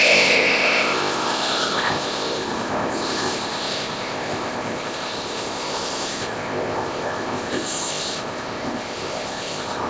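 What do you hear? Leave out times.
Tokyu 2020 series electric train rolling slowly into the station with a steady rumble of wheels on rail.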